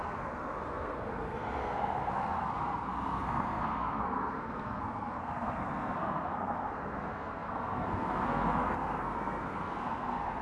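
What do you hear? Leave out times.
Jet engines of a taxiing Airbus A320 at low thrust, a steady rushing whine that swells and eases several times as the airliner rolls past.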